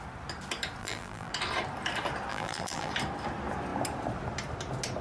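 Light, irregular metal clicks and clinks of a wrench being fitted and turned on a 9/16 bolt on a garden tractor's frame.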